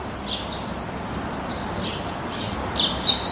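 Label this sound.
bird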